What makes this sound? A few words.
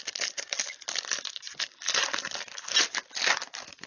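card wrapper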